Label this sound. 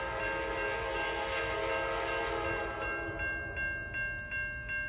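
train horn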